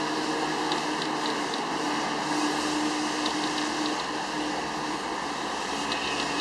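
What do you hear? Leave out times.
Sigma 18-250 lens's autofocus motor whirring with a faint hum and scattered small ticks while focusing, recorded by the Sony A55 camera body. Under it runs a steady rushing background noise.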